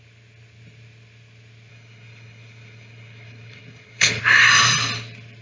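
A person's loud breathy exhale, like an 'ahh' after a swallow of soda from a bottle, starting with a sharp click about three and a half seconds in and lasting about a second; before it, near silence while drinking.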